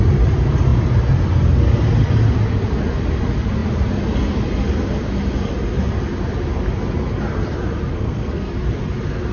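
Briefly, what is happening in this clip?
Street traffic.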